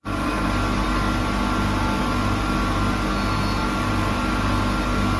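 Affolter AF90 CNC gear hobbing machine running steadily as it cuts watch gear teeth under a flood of cutting oil: an even machine hum with a faint high steady whine and a low hum that pulses regularly.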